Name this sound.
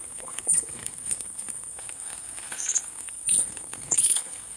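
capuchin monkey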